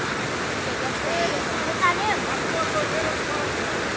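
Fast white water rushing through a concrete channel, a steady rush of noise with no breaks.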